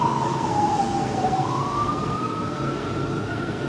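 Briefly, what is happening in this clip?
A wailing siren.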